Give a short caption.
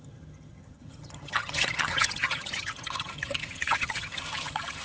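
A wet sand-and-cement ball being crumbled by hand in a basin of water: irregular crunching of the gritty mix with sloshing and dribbling water.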